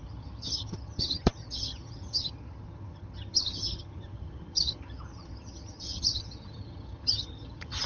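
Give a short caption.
Small birds chirping.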